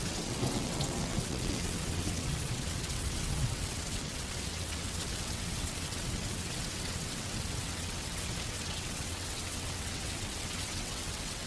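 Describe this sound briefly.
Steady rain falling.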